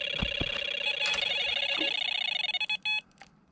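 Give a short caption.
Carp fishing bite alarm sounding one continuous tone, the sign of a fish running and taking line.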